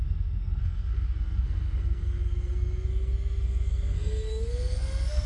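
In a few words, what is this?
ducted fan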